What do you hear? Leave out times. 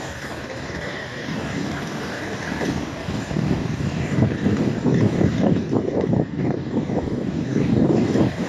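Motorcycle engine running as the bike is ridden over a muddy, rutted dirt track.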